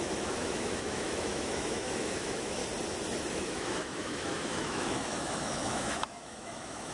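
Steady rushing of a waterfall plunging into a pool. The sound drops abruptly about six seconds in, then slowly swells back.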